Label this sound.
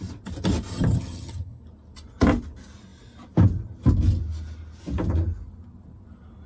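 drill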